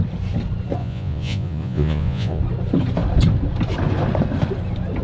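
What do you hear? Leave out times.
Boat engine running steadily in a low hum.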